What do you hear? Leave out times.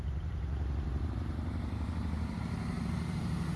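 Heavy truck's diesel engine revving hard as the truck pulls away, putting out smoke from its exhaust stack.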